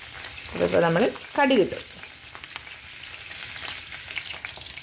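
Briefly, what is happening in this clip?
Coconut oil heating in a pot, sizzling and crackling steadily as it bubbles.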